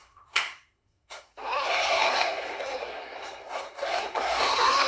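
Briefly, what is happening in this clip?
Toy-grade radio-controlled Lightning McQueen car's small electric drive motor and gears whining in bursts, the pitch rising and falling as the car speeds up and slows, with short pauses between runs.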